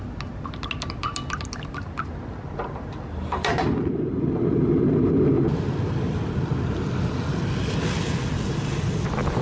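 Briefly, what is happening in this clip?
A spoon clinks lightly against a glass bowl as sauce is stirred.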